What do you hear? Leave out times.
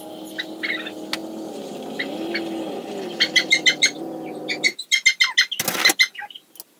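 Dodge Ramcharger engine fitted with a Carter Thermoquad carburetor, running with its speed drifting slightly up and down.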